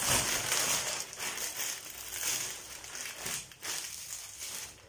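Thin plastic shower cap crinkling and rustling as it is stretched and pulled on by hand over a head wrapped in aluminium foil, in irregular handling noises.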